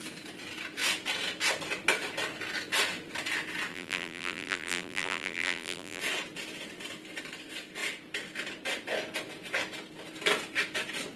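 Scissors snipping through a doubled sheet of comic-book paper: a steady run of short, irregular snips with paper rustling between them.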